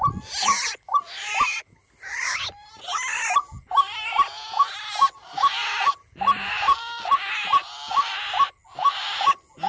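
A recorded bird call played from a trapper's lure player, looping a short chirp about three times a second, overlaid with longer harsh, raspy calls.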